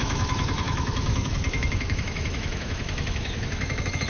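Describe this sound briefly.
Piaggio auto-rickshaw engine running steadily close by, a fast, even chugging.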